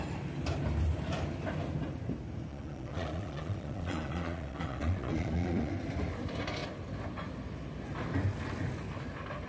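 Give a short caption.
Hitachi excavator's diesel engine running steadily with a high, steady whine.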